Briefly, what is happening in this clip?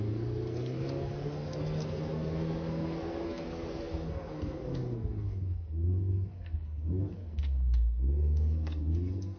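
Truck engine heard from inside the cab, crawling up a rocky off-road trail.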